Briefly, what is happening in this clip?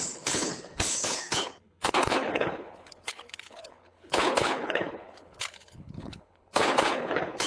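Gunfire from a short carbine: strings of rapid shots fired in quick groups with brief pauses between, each shot echoing.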